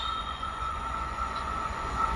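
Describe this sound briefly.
Czechoslovak E499.0 'Bobina' electric locomotive hauling a passenger train through a station; the train's noise builds steadily as it approaches. It sounds short high-pitched whistle blasts in greeting.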